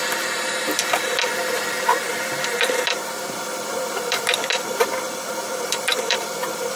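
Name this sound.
battery cells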